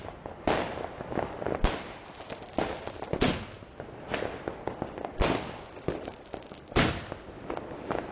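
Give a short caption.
36-shot bombette battery (WECO Gladiator) firing at night.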